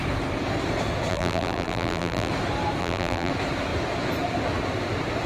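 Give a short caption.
New York City subway N train running steadily along an elevated track, with the even noise of wheels on rail heard from inside the moving car.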